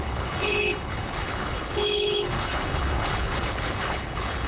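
A car horn honks twice, a short toot about half a second in and a longer one about two seconds in, over the steady noise of heavy rain and traffic heard from inside a car.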